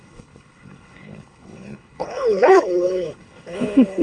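A dog vocalising at another dog through a fence: one long call about two seconds in that rises and then falls in pitch, followed by a few shorter calls near the end.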